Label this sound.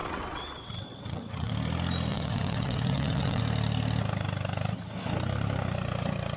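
tractor engine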